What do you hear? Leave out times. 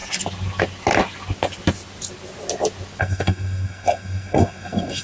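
Hands handling an Apple AirPods (3rd generation) paperboard box: scattered light clicks, taps and scuffs of fingers and the lid against the box.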